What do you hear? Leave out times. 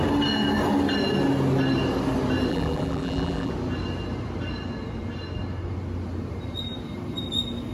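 Tri-Rail commuter train arriving.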